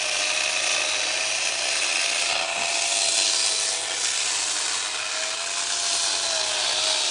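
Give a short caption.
Small cordless chainsaw running continuously as it cuts into a thick bonsai branch, its motor pitch wavering and dipping as the chain bites into the wood.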